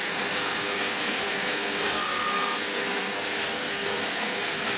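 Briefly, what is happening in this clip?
Steady machine noise of a packing line running: a carton conveyor and a print-and-apply label printer. A faint steady hum runs under it.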